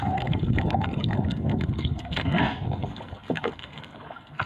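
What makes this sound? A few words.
water sloshing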